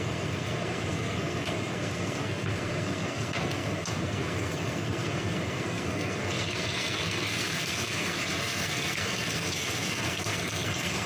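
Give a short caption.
Oil sizzling in a frying pan over the steady hum of a kitchen exhaust fan.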